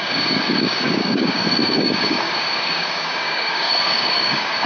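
Outdoor wind gusting on the microphone in irregular low rumbles over a steady hiss, with a faint steady high-pitched whine.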